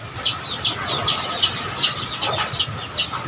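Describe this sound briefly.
Chickens in the background.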